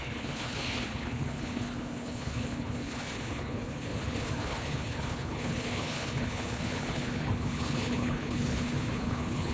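Steady machinery noise with a constant hum. Near the end, a louder, rougher noise starts up abruptly.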